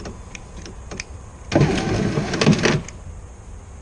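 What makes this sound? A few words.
power window motor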